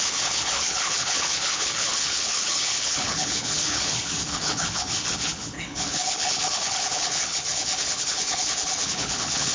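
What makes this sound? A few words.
scrubbing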